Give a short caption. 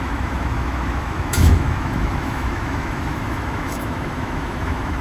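Commercial tumble dryer running on high heat: a steady rumble of the turning drum and blower, with towels and dressing gowns tumbling inside.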